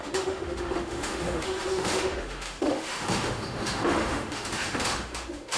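Old steel diesel fuel tank from a VW T25 being handled onto a wheeled metal trolley. A steady squeak lasts about two seconds, followed by several scrapes and knocks of the metal tank.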